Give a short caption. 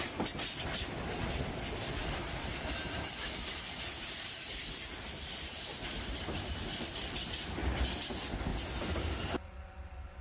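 Freight train of tank cars rolling past with wheel and rail noise and some high wheel squeal.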